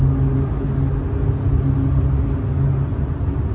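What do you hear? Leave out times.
Steady low drone of a car driving, heard from inside the cabin, with a constant engine hum under the road noise.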